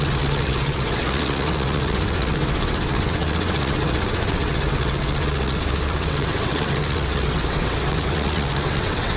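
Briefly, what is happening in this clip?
The two Wright R-2600 radial engines of a B-25 Mitchell bomber running steadily, a loud, even drone heard from inside the aircraft's cabin.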